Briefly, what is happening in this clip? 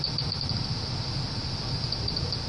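Common pipistrelle echolocation calls heard through a bat detector.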